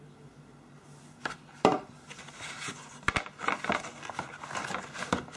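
Hands handling a phone box's cardboard packaging: a few sharp clicks and knocks, the loudest about two seconds in, then scraping and rustling of the card as the insert is moved.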